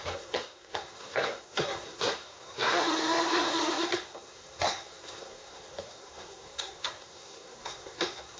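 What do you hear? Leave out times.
Epson XP-605 inkjet printer's mechanism working through a cancelled copy job.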